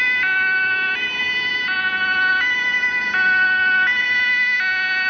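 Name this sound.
siren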